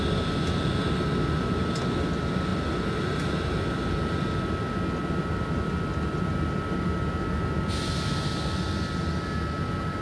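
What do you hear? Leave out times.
Inside the cab of an SNCF BB 27300 electric locomotive under way: a steady rumble of wheels on rails with a constant high whine, gradually getting quieter.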